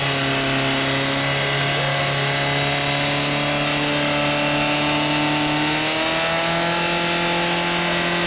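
Portable fire pump engine running close by at full throttle, steady high revs with the pitch creeping slowly upward. It is driving water through the attack hoses to the nozzles. The revs drop in the last half second.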